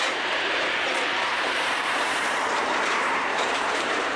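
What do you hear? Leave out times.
Freight train passing: boxcars rolling across a short steel bridge, their wheels clacking steadily over the rail joints.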